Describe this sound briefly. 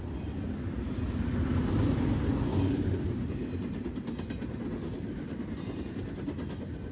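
BNSF double-stack intermodal freight cars rolling past: a steady rumble of steel wheels on rail with repeated clicks.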